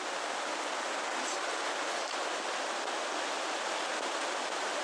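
Steady rain hiss, with a few faint ticks scattered through it.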